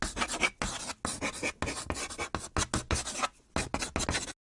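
Chalk scribbling on a blackboard: a quick, irregular run of short scratching strokes that stops abruptly about half a second before the end.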